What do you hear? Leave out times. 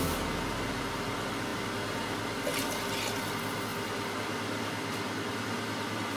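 Water poured in a steady stream into a pot of stew, splashing into the sauce.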